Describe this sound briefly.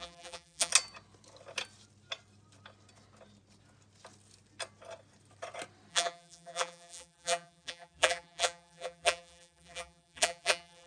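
13 mm combination wrench clinking against the chain-adjuster nuts and bolts on an ATV's rear axle housing.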